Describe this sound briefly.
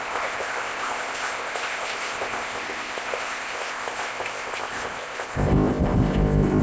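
Heavy typhoon rain pouring steadily.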